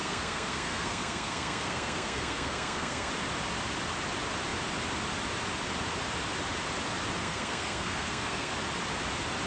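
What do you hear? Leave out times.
Water pouring over a dam's overflow weir and cascading down over rocks: a steady, unbroken rush of white water.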